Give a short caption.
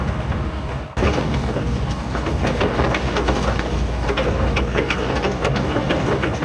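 Kobelco SK 260-10 crawler excavator working: its diesel engine runs under load with a fast, continuous metallic rattle.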